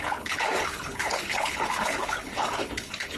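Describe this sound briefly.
A pug splashing in a shallow paddling pool, pawing at a floating ball: irregular splashes and sloshing water, some sharper slaps among them.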